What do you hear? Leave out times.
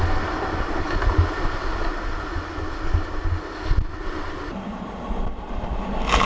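Whitewater rapid rushing and splashing around a kayak, heard from a camera on the boat, with a low rumble of water buffeting the microphone that surges up and down.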